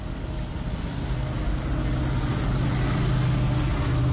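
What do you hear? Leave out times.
Diesel freight locomotive horn sounding over the steady rumble of a passing freight train.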